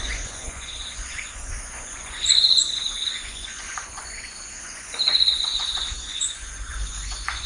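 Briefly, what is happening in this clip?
Varied tit hammering a seed with its bill.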